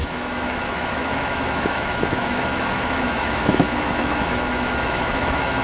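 Steady background hiss with a faint hum, plus a few soft clicks about one and a half and three and a half seconds in.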